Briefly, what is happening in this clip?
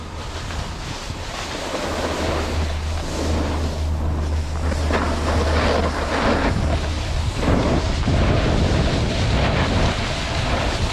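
A snowboard sliding and carving down a groomed ski slope, its edges scraping on the packed snow, with wind rumbling on the action camera's microphone.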